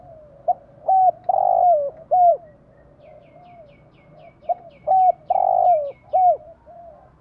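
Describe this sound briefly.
Spotted dove cooing.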